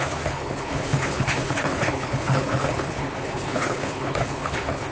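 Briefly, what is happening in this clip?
Black slotted spatula scraping and tapping against a red frying pan as instant noodles are stir-fried, in short irregular strokes over a steady low hum.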